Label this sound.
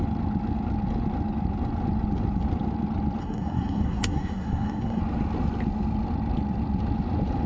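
boat motor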